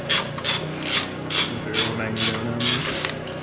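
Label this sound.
ratchet wrench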